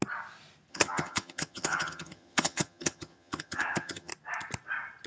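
Computer keyboard being typed on: a run of irregular, quick keystroke clicks as a line of text is entered.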